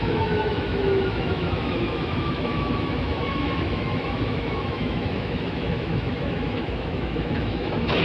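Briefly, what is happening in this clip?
Inside a Metro Manila MRT-3 train car as it slows into a station: a whine from the drive falls steadily in pitch over a constant rumble from the running gear.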